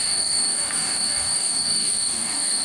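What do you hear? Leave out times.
Steady high-pitched drone of insects, two unbroken high tones, with a few short chirps now and then.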